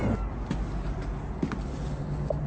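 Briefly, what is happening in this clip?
Domestic cat meowing in greeting.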